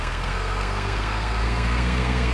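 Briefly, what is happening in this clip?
Soil-loaded remote-control dump truck driving through shallow muddy water: its small electric drive running and its wheels splashing through the water.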